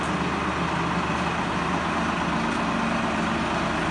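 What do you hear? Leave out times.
Swaraj 969 FE tractor's diesel engine working hard as it climbs a ramp, running steadily.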